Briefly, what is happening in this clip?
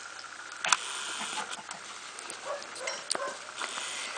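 Central Asian Shepherd puppy whining and whimpering in short runs, with crunching steps in the snow and a few sharp clicks.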